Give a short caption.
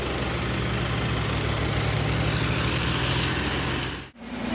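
Tractor diesel engine running steadily while pulling a karah (soil-levelling scraper) across a field.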